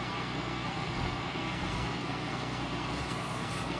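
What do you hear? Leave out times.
Diesel engine of heavy construction machinery running steadily.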